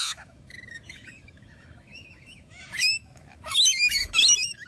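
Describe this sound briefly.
Rainbow lorikeets chattering and screeching: many short, high calls.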